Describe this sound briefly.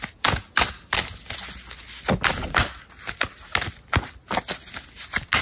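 A deck of tarot cards being shuffled by hand: a steady run of irregular light clicks and flicks of card edges, a few of them louder snaps.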